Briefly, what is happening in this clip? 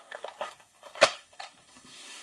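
Hard plastic parts of a Playmobil toy dump truck clicking and knocking as they are handled and the cab roof is fitted back on.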